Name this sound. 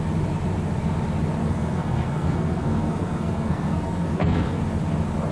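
car door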